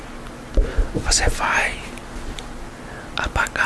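Close-miked ASMR whispering and breathy mouth sounds, with a sharp thump just under a second in and a cluster of soft clicks near the end.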